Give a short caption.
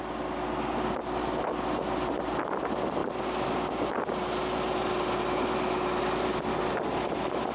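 Tractor engine running steadily while under way, heard from inside the cab, with frequent short rattles and knocks throughout.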